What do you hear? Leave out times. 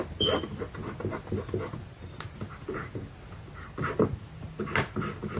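Paintbrush strokes scratching on a canvas, with a few sharp taps and several very brief high chirps scattered through.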